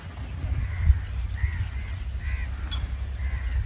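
Birds calling in short, repeated arched notes. Near the end comes a single loud, sharp crack: a shot from a Diana 350 break-barrel spring-piston air rifle.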